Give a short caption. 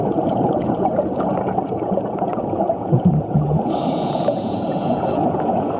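Muffled underwater sound picked up by a camera in its housing: a continuous low rushing and gurgling of water, with scuba divers' exhaust bubbles.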